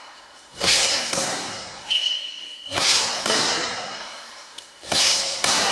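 Hard strikes on a hand-held focus mitt, in pairs about half a second apart, three times, each ringing out with a long echo in a large hall. A brief high squeak comes a little past one and a half seconds in.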